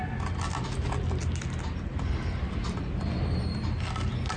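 Crisp breadcrumb crust of a deep-fried bread roll crackling in scattered small crunches as it is pulled apart by hand, over a steady low rumble.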